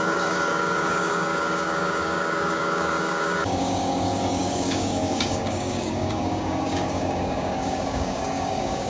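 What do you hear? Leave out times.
Air spray gun hissing as paint is sprayed, over a steady mechanical hum.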